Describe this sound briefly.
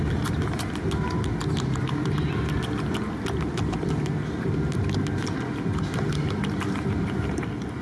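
Outdoor background noise: a steady low rumble with many irregular sharp clicks and ticks scattered through it.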